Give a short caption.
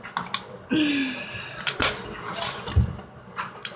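Water moving in a plastic water bottle as it is chugged, with gulping and several sharp clicks.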